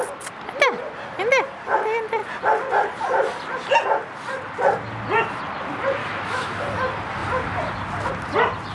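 Several young dogs whining and yipping in quick succession, with two long sliding whines about a half and one and a half seconds in.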